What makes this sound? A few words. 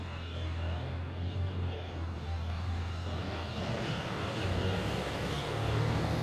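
car engine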